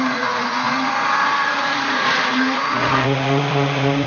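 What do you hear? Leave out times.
Electric random orbital sander running against a boat's fibreglass hull, sanding around a through-hull hole; its pitch wavers as the pressure changes.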